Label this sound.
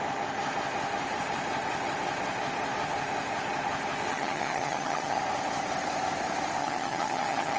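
diesel engine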